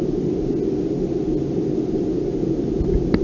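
Steady low hum with a faint hiss: ambient noise as heard through the headphones in normal mode, with noise cancelling switched off. Two faint clicks come near the end.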